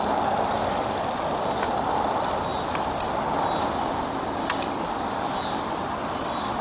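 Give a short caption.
Steady rushing of a shallow creek flowing, with faint high ticks scattered through it and one sharp click late on.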